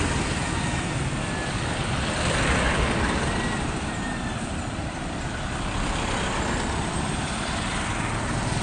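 Road traffic passing close by: motorcycle tricycles, a jeep and a Toyota HiAce van drive past one after another, the engine and tyre noise swelling as each goes by, at the start, about two and a half seconds in and near the end.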